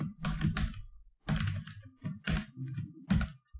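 Computer keyboard being typed on: irregular short runs of key clicks with brief pauses between them.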